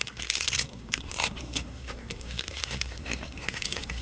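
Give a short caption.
Close-miked mouth sounds of a person chewing grilled chicken: many short wet clicks and smacks.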